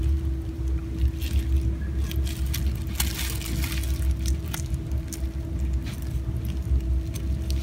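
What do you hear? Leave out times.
Irregular rustling and crinkling of plastic food-prep gloves and paper towel as hands handle and wipe a small fish, over a steady low hum.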